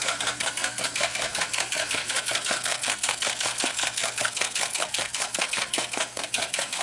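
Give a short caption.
Red onions and butter sizzling in a frying pan on an electric stove, stirred with a spatula with a few knocks on the pan.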